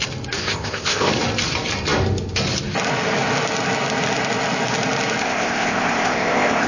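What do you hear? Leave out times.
Lumps of burning charcoal tipped from a chimney starter onto a steel grill grate and shifted about, clinking, knocking and crackling.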